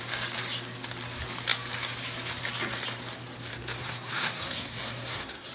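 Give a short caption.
Thin plastic bag being handled and rustling.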